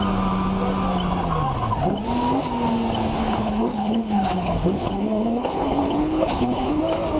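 BMW M3 engine of a TMC off-road racer under hard driving, heard from inside the car. Revs fall sharply about two seconds in and dip again near five seconds, then climb steadily toward the end.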